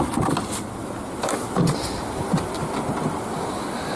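A few light knocks and clicks in the first two seconds as a car's boot floor cover is lowered back over the spare-wheel well, then only low background noise.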